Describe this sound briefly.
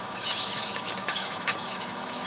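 Fork and knife cutting into a baked kabocha squash on a plate.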